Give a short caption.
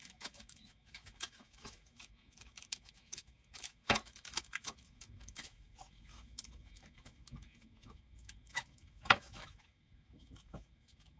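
Small scissors snipping and clicking as they trim around a cracked wooden handsaw handle: irregular sharp clicks, a few much louder than the rest, over a faint steady high hum.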